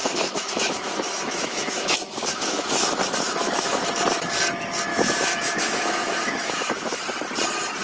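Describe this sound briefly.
A gouge cutting into a spinning glued-up blank of stacked wood discs on a BURT wood lathe: a steady scraping hiss of the tool on the wood, with a sharp tick now and then.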